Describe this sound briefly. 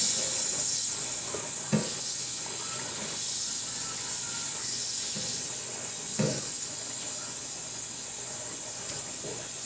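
Kitchen tap running hot and cold water into a sink full of turkey wings, with a few light knocks from the meat and sink.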